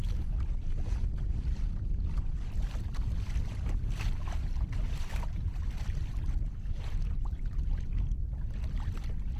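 Wind buffeting the microphone in a heavy, steady low rumble, with choppy water splashing and lapping against a kayak hull in short hissing bursts.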